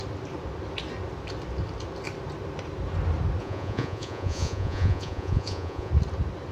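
Chewing with wet mouth clicks as a man eats rice by hand, with irregular small clicks of his fingers picking grains off a bell-metal plate.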